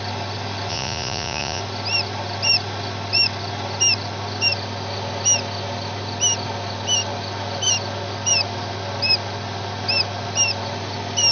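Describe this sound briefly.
Newly hatched Japanese quail chick peeping.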